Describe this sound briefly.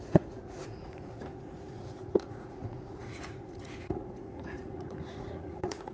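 Small cardboard blind box being handled with cotton gloves: light rustling and two sharp knocks as it is lifted out and set down.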